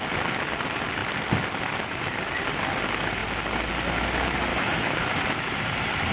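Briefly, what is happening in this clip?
Heavy rain pouring steadily on the street and roofs, a dense even hiss.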